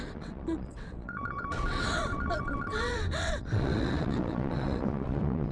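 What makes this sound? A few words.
telephone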